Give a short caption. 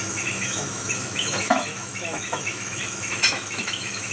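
Steady night chorus of insects, a continuous high trill.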